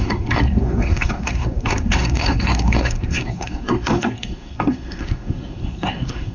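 Utensils clicking and tapping on metal tableware as stew is dished out of a small cast-iron pot onto a stainless steel plate and handled with chopsticks. The clinks come in a quick scatter, the loudest about three and a half seconds in, and thin out in the last couple of seconds.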